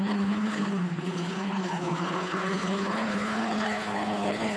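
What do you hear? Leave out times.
Lada 2107 rally car's engine running at high revs as it slides through the turns of a dirt track.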